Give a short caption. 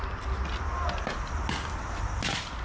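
Machete chopping dry sticks for firewood.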